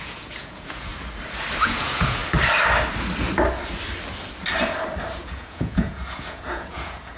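Tennis balls rubbing and bumping in a metal muffin tin as a dog noses them around, with the tin shifting on a hardwood floor. The loudest stretch of scraping comes about two and a half seconds in, followed by a few light knocks.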